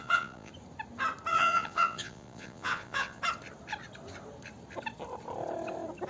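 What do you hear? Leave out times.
Domestic hens clucking over and over, short calls coming in quick runs.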